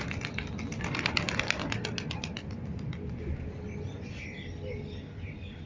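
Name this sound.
pigeon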